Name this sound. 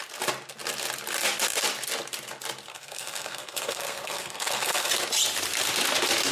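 plastic bag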